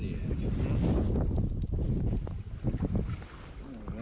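Wind buffeting the microphone: a heavy low rumble that eases off about three seconds in.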